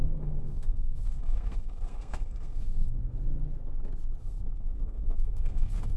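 2023 Toyota Sequoia's twin-turbo V6 hybrid engine revving up and easing off twice under hard throttle in two-wheel drive with traction control off. The rear tyres spin in mud, with scattered knocks and clatter from flung dirt.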